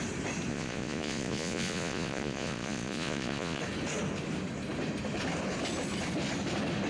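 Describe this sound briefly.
Empty bulkhead flatcars of a freight slab train rolling past, steel wheels running over the rails in a steady, continuous clatter.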